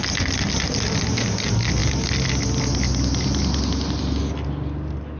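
A steady hiss full of fine rapid crackle, with a low hum beneath. The hiss cuts off about four seconds in, and the hum fades soon after.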